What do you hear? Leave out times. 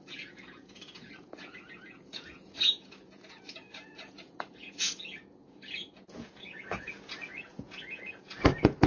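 Sticky raisin-studded sweet yeast dough squishing and flapping as hands knead it and stretch it up out of a plastic bowl, in irregular wet smacks.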